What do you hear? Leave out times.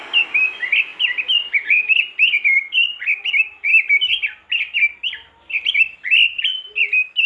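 Red-billed leiothrix (Pekin robin) singing in long, fast runs of short chirping notes.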